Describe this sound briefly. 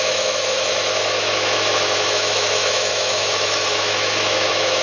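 Einhell bench grinder's belt-sander arm running with a steel knife blade held against the belt.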